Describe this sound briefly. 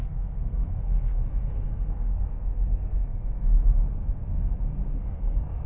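Steady low rumble of a car driving along a paved road: tyre, engine and wind noise, heaviest in the deep bass and wavering slightly in loudness.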